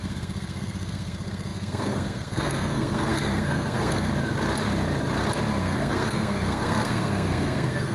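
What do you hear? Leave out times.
Honda Beat eSP scooter's 110 cc single-cylinder engine starting just as the clip begins and idling steadily.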